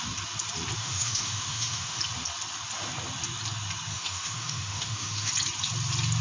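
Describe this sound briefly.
Chicken pakoras in gram-flour batter deep-frying in hot oil in a wok: a steady sizzling hiss with frequent small pops and crackles.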